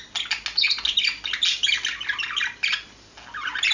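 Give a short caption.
Budgerigars chattering and warbling in a continuous run of quick twittering notes mixed with sharp chirps and squawks, with a few short lulls.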